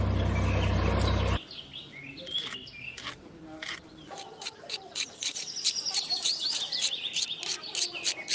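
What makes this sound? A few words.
toy tractor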